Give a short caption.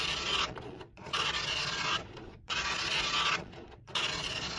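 Dot matrix printer printing on tractor-feed paper.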